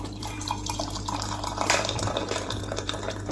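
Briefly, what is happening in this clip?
Water dispenser.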